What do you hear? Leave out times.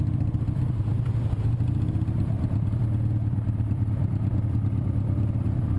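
Motorcycle engine running steadily under way, heard from the bike itself. Its note rises and falls gently a few times as the speed changes.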